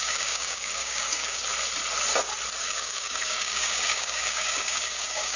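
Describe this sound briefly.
Cauliflower florets frying in an aluminium pressure cooker: a steady sizzle, with the light clink and scrape of a metal slotted spoon stirring them.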